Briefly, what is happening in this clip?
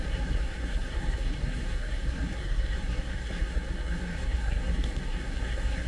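A steady low rumble with a faint steady hum underneath soldering work on a charger's circuit board. A few light clicks and taps from tools being handled come through.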